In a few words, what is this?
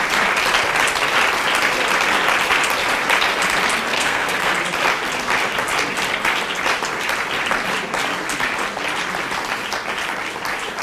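applause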